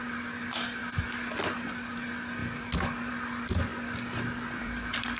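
A few short, sharp plastic clicks and taps, spread out a second or so apart, from handling a small clear plastic data-logger housing and its pinned circuit board, over a faint steady hum.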